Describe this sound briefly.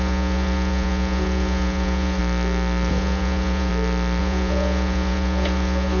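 Loud, steady electrical mains hum through the sound system, with faint soft notes shifting underneath.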